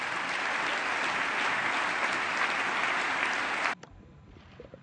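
Audience applauding: a steady, dense clapping that cuts off abruptly about four seconds in, followed by faint room noise.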